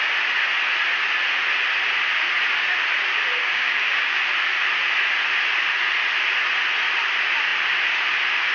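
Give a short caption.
Heavy rain pouring down, a steady hiss.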